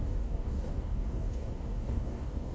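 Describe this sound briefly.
Steady in-cabin road noise from a moving car: a low rumble of engine and tyres on wet pavement.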